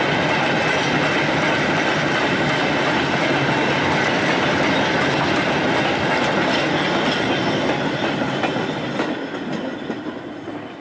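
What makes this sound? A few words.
steam train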